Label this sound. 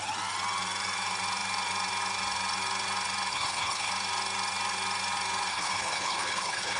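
milling machine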